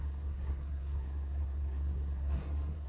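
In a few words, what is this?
electric hoist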